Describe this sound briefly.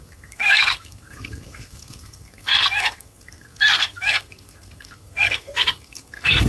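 Birds chirping: short single chirps, about twenty of them, at uneven intervals.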